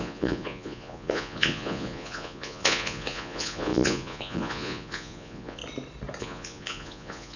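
Close-up eating sounds: people chewing and swallowing wheat fufu with ogbono soup, with wet smacking mouth noises and a run of short, irregular clicks and smacks.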